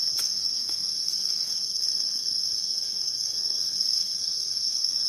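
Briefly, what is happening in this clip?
Steady chorus of forest insects, a continuous high-pitched trilling.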